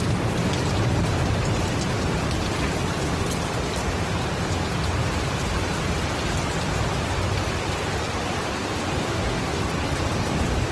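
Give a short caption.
Heavy rain pouring down steadily.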